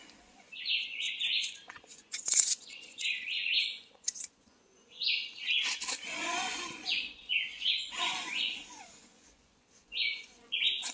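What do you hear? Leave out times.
A songbird chirping in repeated bursts of short, high notes, about five phrases with pauses between, over faint rustling of sticks and dry leaves.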